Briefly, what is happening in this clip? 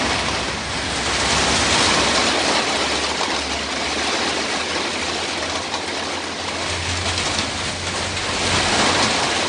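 Torrential thunderstorm rain pouring steadily, its loudness swelling and easing as gusts come through.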